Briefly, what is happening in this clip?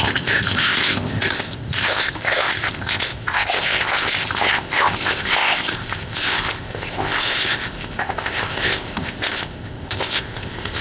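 A hand hoe chopping and scraping into wet, muddy soil, with irregular strikes and swishes.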